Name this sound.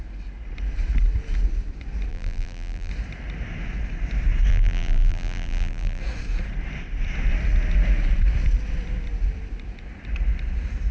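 skis on snow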